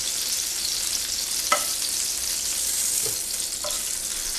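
Oil sizzling in a cast iron skillet where tomatoes have been charring, a steady hiss, with a few sharp clicks, the loudest nearly two seconds in.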